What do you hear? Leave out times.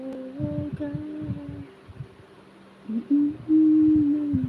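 A woman humming a slow tune in two drawn-out phrases.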